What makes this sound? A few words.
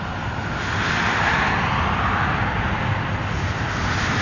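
jet airliner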